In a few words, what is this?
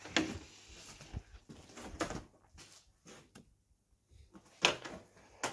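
snowmobile hood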